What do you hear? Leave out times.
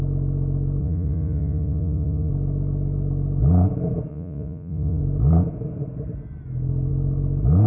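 BMW M140i's 3.0-litre turbocharged straight-six running on its standard factory exhaust, heard at the tailpipes.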